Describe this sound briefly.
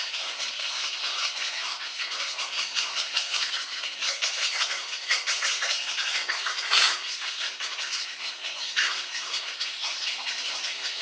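Black-crowned night herons at the nest, the young giving a dense, rapid chattering begging call.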